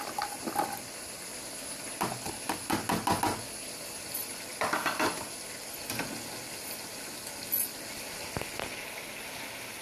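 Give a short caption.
Panch phoron sizzling in hot oil in a nonstick frying pan.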